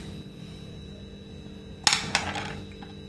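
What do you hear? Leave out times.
A steel knife clinking against a ladle and a ceramic plate while scraping sticky halwa off.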